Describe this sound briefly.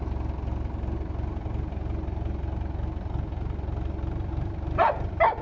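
A dog barking in bouts of a few sharp barks at a time, with long pauses between, over the steady low hum of a tractor engine running.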